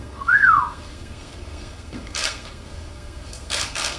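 A person whistling once, a short whistle of about half a second that rises and then falls in pitch, less than a second in. Two faint, brief noises follow later.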